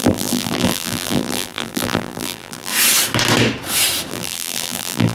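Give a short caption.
Plastic lid being pressed down and snapped onto a plastic food-storage container: irregular rubbing and scraping of plastic on plastic with scattered clicks.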